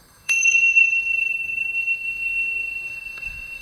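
A small hand-held meditation chime struck once about half a second in. It rings with a single clear high tone that slowly fades, marking the end of a period of silent meditation.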